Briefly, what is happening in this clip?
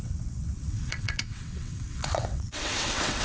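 A wooden spatula clicking against the side of a camping pot of scrambled eggs.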